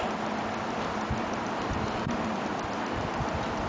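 Steady quiet room noise with faint regular ticking, and one sharp click a little over two seconds in.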